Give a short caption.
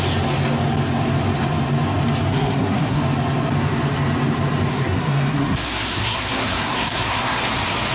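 Kitchen sounds: a steady low hum.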